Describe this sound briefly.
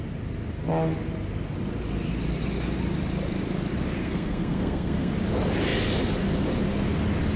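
Scooter ride recorded from the handlebars.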